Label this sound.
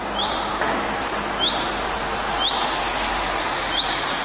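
footsteps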